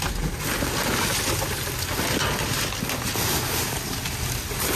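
Plastic trash bags and packaging rustling and crinkling as they are rummaged through by a gloved hand, with a few sharper crackles.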